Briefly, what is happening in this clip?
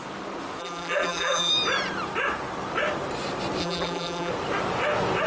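Several kittens mewing in short, high, repeated calls.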